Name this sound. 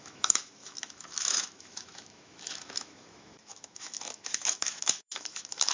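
plastic bag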